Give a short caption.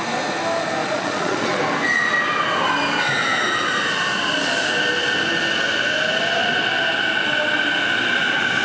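Subway train pulling away and accelerating. Its electric motors whine in several tones that climb slowly in pitch, over a steady high squeal.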